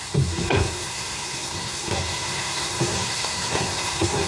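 Minced meat (keema) and potato pieces frying in oil in a metal pot over a high gas flame, giving a steady sizzle, with a single knock just under half a second in.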